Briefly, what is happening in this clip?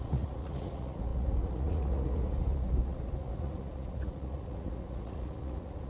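Renault Trafic's diesel engine idling as the van creeps at low speed, heard from inside the cabin.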